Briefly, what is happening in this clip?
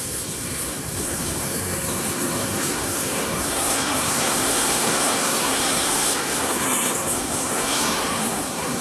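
Oxy-fuel torch with a rosebud heating tip burning with a steady loud hiss while it heats half-inch plate-steel hinges so they can be bent.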